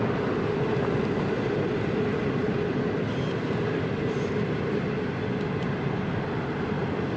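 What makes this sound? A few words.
passenger train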